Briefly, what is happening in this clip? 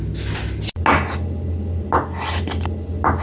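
Kitchen handling sounds.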